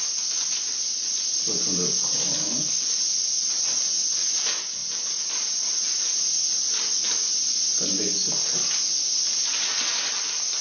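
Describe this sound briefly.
Steady high hiss of steam venting from a flameless self-heating cooker (Eco Magic Cooker), its heat pack reacting with water to boil the ramen broth. Over it come scattered crinkles and clicks of instant-ramen soup sachets being torn open and shaken into the pot.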